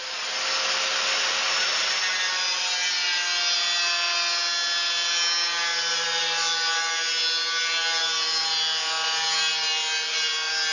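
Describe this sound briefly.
Angle grinder with a cut-off disc cutting through sheet steel clamped in a bench vise: a steady high whine with the rasp of the cut.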